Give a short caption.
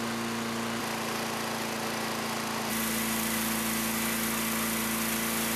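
Toro Recycler lawn mower's single-cylinder engine running steadily with honey in its crankcase in place of oil.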